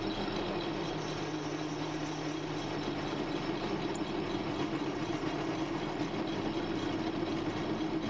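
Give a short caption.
Atlas metal lathe running in back gear, motor and gear train making a steady whirring drone, while a parting tool cuts off a short piece of brass rod.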